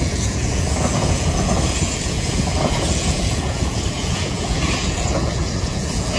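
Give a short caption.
NJ Transit Multilevel double-deck passenger train coming around a curve and passing close by, its wheels rumbling and clicking over the rails with wheel squeal.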